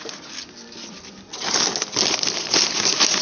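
Plastic sacks rustling and crinkling as they are handled and opened, starting about halfway through after a quieter stretch with a few faint clicks.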